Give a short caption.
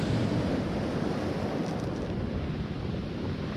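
Sea surf breaking and washing over a pebble beach in a big swell, with wind buffeting the microphone.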